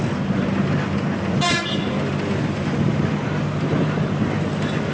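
Bus engine running steadily, heard from inside the moving bus, with one short, high horn toot about one and a half seconds in.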